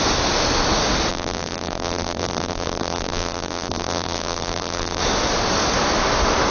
壯圍鄉東港村, Yilan County - In the beach
In the beach, Sound of the waves
Zoom H6 MS+ Rode NT4
26 July 2014, ~13:00